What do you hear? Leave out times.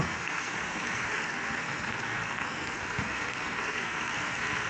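Chicken mince, onion and green chillies sizzling steadily as they fry in butter in a nonstick pan while being stirred.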